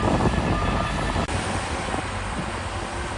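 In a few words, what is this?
heavy machinery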